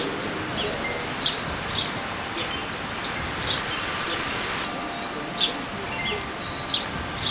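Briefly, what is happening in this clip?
Small birds chirping.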